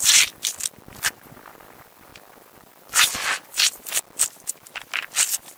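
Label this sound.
slime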